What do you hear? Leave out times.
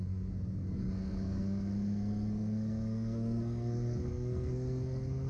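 Yamaha inline-three motorcycle engine on a Scorpion full-system exhaust, riding on the road.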